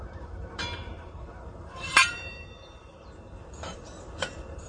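Metal kettle and French press clinking as they are handled at a camp stove during coffee-making. There are a few light clicks, and one loud ringing clink about two seconds in.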